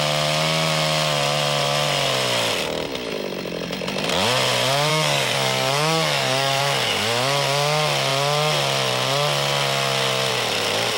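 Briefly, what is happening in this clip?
Two-stroke gasoline chainsaw cutting into a log, running near full throttle with its pitch sagging and wavering as the chain bites.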